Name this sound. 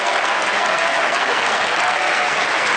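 crowd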